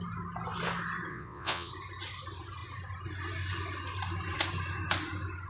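Elephant grass and undergrowth rustling as it is grabbed and cut with a sickle. There are about five sharp snaps as stems are cut through, the loudest about one and a half seconds in, over a steady rushing noise.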